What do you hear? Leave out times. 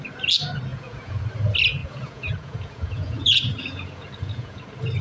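A flock of caged budgerigars chattering: a constant stream of quick, high chirps and warbles, broken by about ten louder, sharper calls spread through.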